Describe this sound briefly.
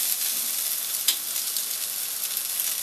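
Scallop mantle strips sizzling in oil in a nonstick frying pan, a steady frying hiss, with a few short clicks of chopsticks against the pan as the strips are stirred.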